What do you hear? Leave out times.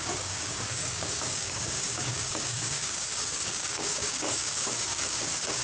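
Chopped long beans sizzling in a nonstick frying pan as a wooden spatula stirs them, with light scraping clicks.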